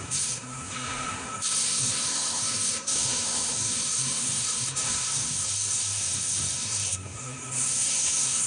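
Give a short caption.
1325 CNC router's spindle running with a steady whine while its engraving bit cuts lettering into a board. The high cutting hiss stops and starts again many times.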